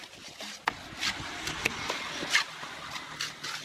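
Hand trowel scraping and slapping wet cement mortar, several short strokes, over a steady low background rumble.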